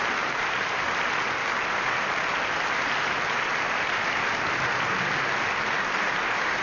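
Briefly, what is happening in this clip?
A large concert-hall audience applauding steadily.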